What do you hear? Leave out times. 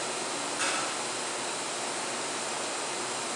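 Steady rushing background noise, like a fan or ventilation running.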